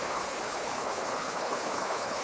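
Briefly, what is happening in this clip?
Shallow stream running over stones and gravel, a steady even rushing of water.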